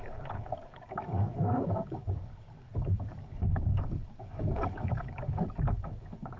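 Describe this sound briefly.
Water sloshing against a kayak, picked up by a camera on its front deck.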